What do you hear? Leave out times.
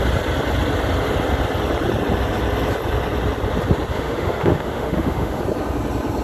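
Wind rumbling on the microphone outdoors, with a few short crunches or knocks.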